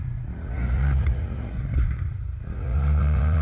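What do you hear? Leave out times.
Dirt bike engine revving up and down in repeated throttle bursts as it pulls away along a forest trail. A few knocks and scrapes come first.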